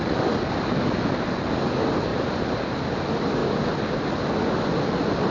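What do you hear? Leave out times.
Steady rush of wind and road noise from a car driving at road speed.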